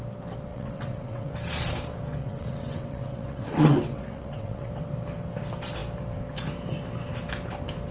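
Cold naengmyeon noodles being slurped, with wet chewing and mouth sounds in several short bursts a second or two apart, the loudest about one and a half seconds in. A faint steady hum runs underneath.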